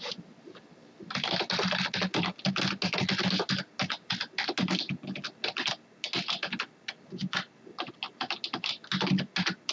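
Typing on a computer keyboard: a couple of stray key clicks, then quick key clicks from about a second in, in uneven runs with short pauses, stopping about a second before the end.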